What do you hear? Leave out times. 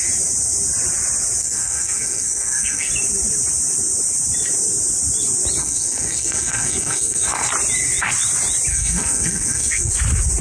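Steady high-pitched chorus of summer insects.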